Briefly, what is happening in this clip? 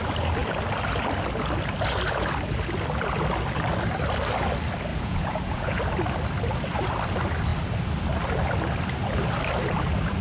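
Wind buffeting the microphone over the rush of a creek's current, with scattered small knocks and splashes.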